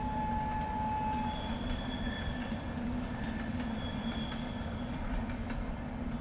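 A train running along the railway track: a steady rumble of wheels on rails, with a few thin, steady squealing tones over it, one of them fading out about a second in.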